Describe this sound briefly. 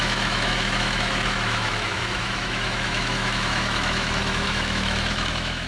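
JCB 3CX backhoe loader's diesel engine running steadily while its front loader bucket pushes and scrapes soil along a dirt road.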